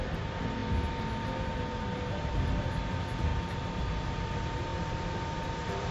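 Water gushing out of an artesian borehole under natural pressure, a steady loud rush of water and spray, over the low drone of the drilling rig's engine and compressor.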